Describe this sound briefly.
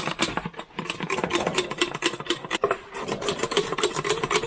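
Gasoline glugging as it is poured from a plastic gas can into a small bottle.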